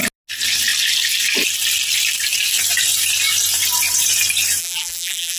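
Marinated boneless chicken pieces shallow frying in cooking oil in a pan: a steady sizzle with faint crackles, which cuts out briefly just after the start.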